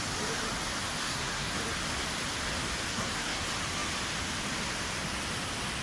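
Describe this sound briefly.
Gaganachukki waterfall in full flood flow: a loud, steady rush of water pouring over the rocks, without a break.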